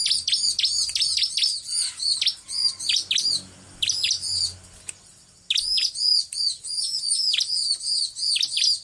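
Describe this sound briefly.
Bar-winged prinia (ciblek) singing.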